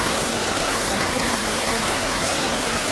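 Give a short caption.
Steady rain falling on a window, a dense even hiss with a few louder drops standing out now and then.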